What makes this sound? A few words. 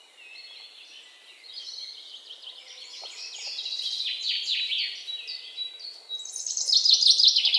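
songbird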